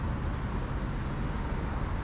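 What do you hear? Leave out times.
Road traffic on a busy city street.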